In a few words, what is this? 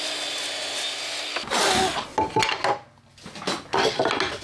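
miter saw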